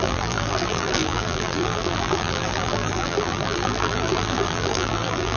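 Shallow creek running over stones and gravel: a low, steady rush of flowing water.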